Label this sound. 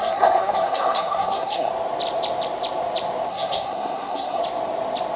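bird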